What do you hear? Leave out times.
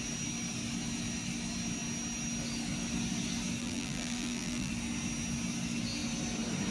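CNC router spindle and bit machining a wooden door panel: a steady machine hum and whine.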